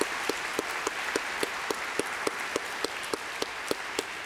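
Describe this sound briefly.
Audience applauding.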